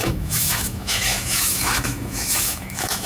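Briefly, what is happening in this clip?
Thick, stiff pages of a handmade junk journal being turned and handled: paper rustling and crinkling in irregular bursts, with sharp little snaps of page edges and quieter pauses between turns.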